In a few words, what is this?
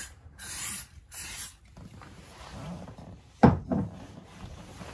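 spray can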